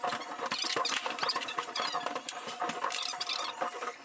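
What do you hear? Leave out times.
Fast-forwarded sound of a stunt scooter being assembled by hand: a dense, rapid clatter of clicks and taps from tools and metal parts.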